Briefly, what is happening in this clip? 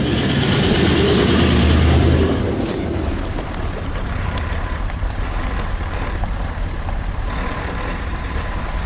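Toyota LandCruiser 76 Series V8 turbo-diesel driving on a dirt bush track.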